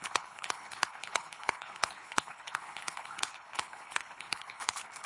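Crowd applauding, with sharp individual claps standing out at an even pace of about three a second.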